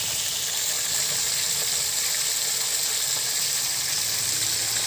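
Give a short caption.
Whole short mackerel (hasa-hasa) deep-frying in a wok of hot oil, giving a steady sizzle.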